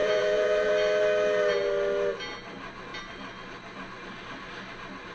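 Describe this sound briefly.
Steam logging locomotive sound track.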